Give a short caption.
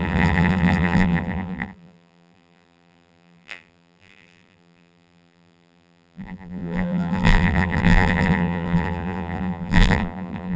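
Electric motor and geared drivetrain of an Axial Wraith RC rock racer whirring, heard through a GoPro mounted on the car.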